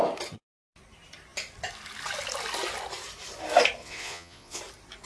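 Crisp snapping and tearing as the tough outer bracts are peeled off a banana flower, cut off short after about a second. Then mustard greens being washed in a pot of water: water splashing and dripping as handfuls of leaves are lifted out and dropped into a steel bowl, with a louder splash about three and a half seconds in.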